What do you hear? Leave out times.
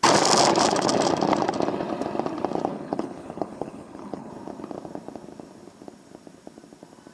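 A softball striking the chain-link backstop fence the camera is mounted on.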